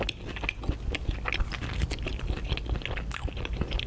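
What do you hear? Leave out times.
Close-miked eating sounds of a person biting and chewing pizza: the crust crunches, with a dense run of wet clicks and smacks from the mouth.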